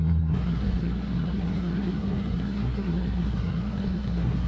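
1996 Honda Acty's three-cylinder engine with an aftermarket race exhaust, running steadily and heard from inside the cab. About half a second in, the sound changes abruptly to a steady low hum.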